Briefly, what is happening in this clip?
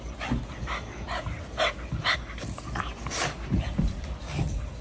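French bulldog making a string of short, irregular dog noises.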